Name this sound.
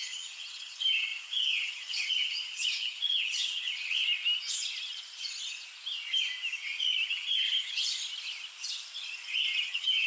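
bird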